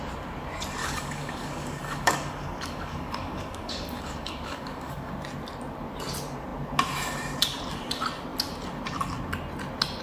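A person eating thick noodle soup up close: sipping and slurping broth from a spoon and chewing, with sharp clicks of the spoon and chopsticks against the bowl now and then. A louder slurp comes near the end.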